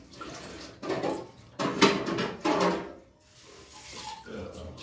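Wet eating sounds of rice and curry being mixed and eaten by hand, in several irregular short bursts over the first three seconds, then quieter.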